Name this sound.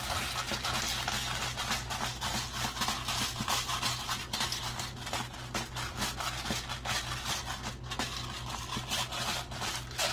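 pepper mill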